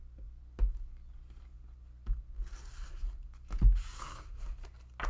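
Tarot cards being cut by hand and set down in stacks on a bare wooden table: a few light knocks as the stacks land, the loudest about four seconds in, with a soft rustle of cards sliding against each other in between.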